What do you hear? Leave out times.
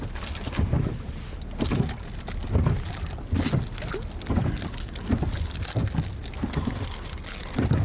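Gusty wind buffeting the microphone in irregular surges, over small waves lapping against an inflatable boat.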